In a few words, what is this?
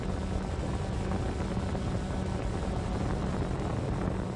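drone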